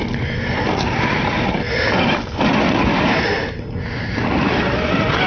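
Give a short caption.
Traxxas TRX-4 Bronco RC crawler driving over loose decomposed-granite gravel: its small electric motor and gears whirring and its tires crunching.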